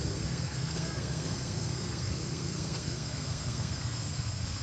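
Steady outdoor background noise: a low rumble under a constant high hiss, with no distinct event.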